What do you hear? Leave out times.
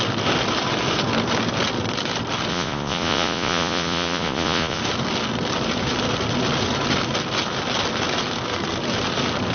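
Rain hitting the windshield and roof of a moving car, a steady dense patter, over road and tyre noise.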